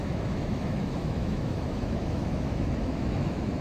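Ocean surf breaking and washing over rocks, a steady rushing with wind on the microphone.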